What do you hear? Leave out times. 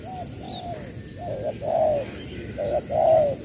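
Spotted dove cooing in a steady series.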